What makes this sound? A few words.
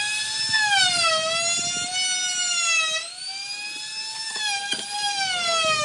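power tools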